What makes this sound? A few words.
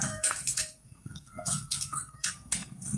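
rooster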